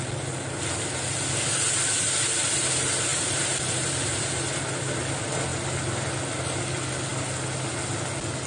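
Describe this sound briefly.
Vegetables sizzling in hot oil in a non-stick wok while a wooden spatula stirs them, with a few light knocks of the spatula against the pan.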